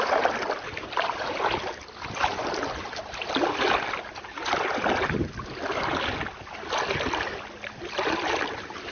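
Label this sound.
wading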